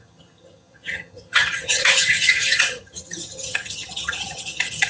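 A steel spoon stirring water into flour and cornflour in a bowl to make a thin batter: wet swishing and sloshing from about one and a half seconds in, then a run of light clicks of the spoon against the bowl.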